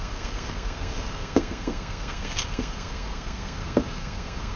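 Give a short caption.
Handling noise from hands working an e-reader in its case: a few light taps and clicks.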